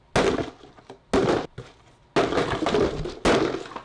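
A sword striking a hanging cardboard box, hit piñata-style: four loud, sudden hits about a second apart, each with a short noisy tail.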